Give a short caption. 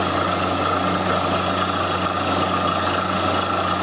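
Truck-mounted borewell drilling rig running steadily under load: a steady engine drone, with muddy water gushing and splashing out of the borehole around the drill pipe.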